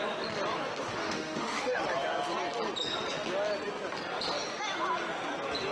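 Futsal ball being kicked and bouncing on a hard sports-hall floor in a few sharp knocks, the loudest about one and a half seconds in, while players call out to each other.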